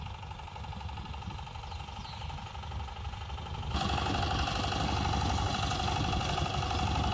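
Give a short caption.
Single-cylinder diesel engine of a two-wheel walk-behind power tiller running under load while tilling dry soil, a steady knocking beat. It gets suddenly louder and quieter several times.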